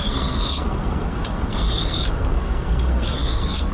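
Mora Classic knife blade drawn along a Lidl diamond sharpening rod in three rasping strokes, each under a second and ending in a short click, as the Scandinavian-ground edge is honed.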